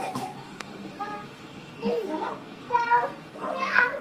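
Young children's voices: a short noisy burst at the start, then a few brief wordless calls whose pitch bends up and down, the loudest near the end.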